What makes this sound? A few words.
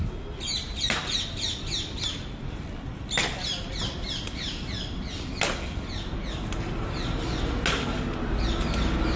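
footsteps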